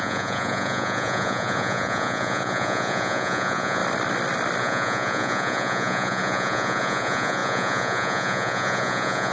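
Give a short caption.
Lycoming R-680 nine-cylinder radial aircraft engine running steadily on a test stand.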